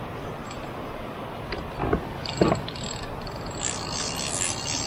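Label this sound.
fishing reel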